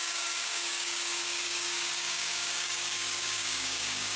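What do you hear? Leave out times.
Electric plunge router running at full speed with a steady high whine.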